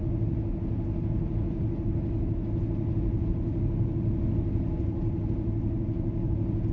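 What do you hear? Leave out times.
Semi truck's diesel engine running steadily at highway cruising speed, heard from inside the cab as a constant low drone mixed with road and tyre noise.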